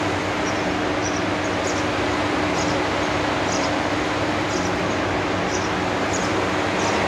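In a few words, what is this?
ceiling fan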